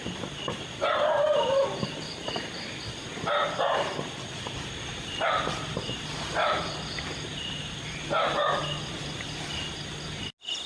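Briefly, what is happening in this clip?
A dog barking repeatedly, about six short barks, some coming in pairs, over a steady high chorus of night insects.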